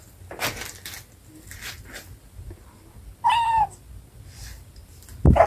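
Grey tabby kitten meowing once, a short call about three seconds in, between faint scuffling and scratching sounds. A sharp knock near the end is the loudest sound, followed by another brief scrape.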